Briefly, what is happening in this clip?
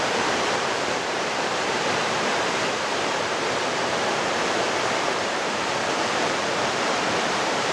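Joren Falls waterfall plunging into its pool: a loud, steady, even rush of falling water.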